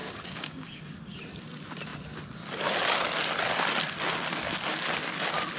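Close rustling and crackling of a person moving among rice plants in a flooded paddy while handling a mesh bag, growing louder from about two and a half seconds in.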